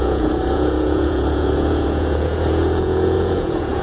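Yamaha Factor motorcycle's single-cylinder four-stroke engine running steadily under way. The engine note dips and changes briefly about three and a half seconds in.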